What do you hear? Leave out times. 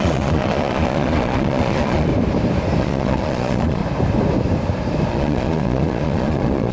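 A freight train's container flat cars and loaded coal gondolas rolling past. The wheels clatter densely over the rails above a steady rumble.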